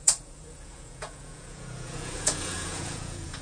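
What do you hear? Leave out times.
Scattered sharp metal clicks and taps from hand tools working at a Vespa's steering lock.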